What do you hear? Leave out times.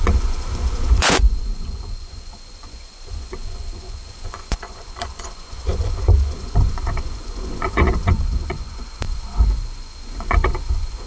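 Wind buffeting the microphone on a moving motorcycle: an uneven low rumble that swells and fades, with scattered clicks and rustles from the dog carrier and jacket.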